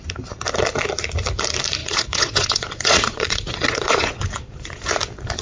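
Clear plastic packaging bag crinkling and rustling in a run of irregular crackles as it is pulled open by hand, with the loudest crackle about two and a half seconds in.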